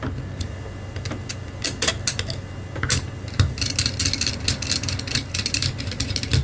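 Irregular small metallic clicks and taps of a 2 mm hex driver working the screws of a brushless RC motor as it is stripped down.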